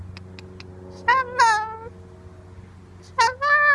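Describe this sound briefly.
Moluccan cockatoo giving a series of about seven short, word-like calls that rise and fall in pitch, over a steady low hum.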